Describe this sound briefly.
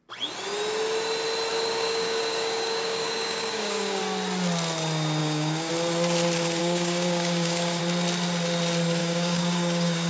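A few faint clicks.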